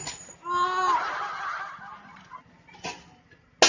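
A person's short, drawn-out vocal cry, then two sharp cracks near the end, the second the loudest.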